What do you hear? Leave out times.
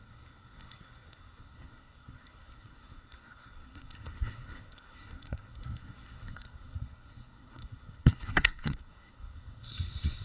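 Click-and-pawl fly reel ratcheting in bursts as line runs off and is wound back, with sharp knocks from handling the rod and reel.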